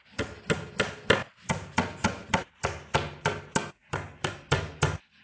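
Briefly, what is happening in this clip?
A hammer tapping wooden dowels into drilled holes in the particleboard panels of an IKEA Billy bookcase.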